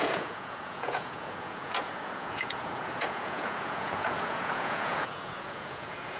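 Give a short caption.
A few knocks and clicks as the backpack sprayer is handled and set down.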